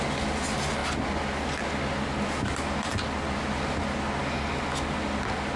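Scattered light clicks and taps of a budget binder being handled: plastic page sleeves turned and a laminated savings-challenge sheet moved, with a sharper cluster of clicks a little past the middle. A steady low hum sits underneath.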